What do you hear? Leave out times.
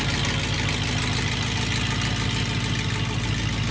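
Chevrolet Silverado pickup's engine running at a steady idle.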